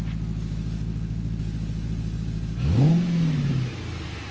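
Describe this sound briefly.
2006 Chrysler 300C SRT8's 6.1-litre Hemi V8 idling steadily.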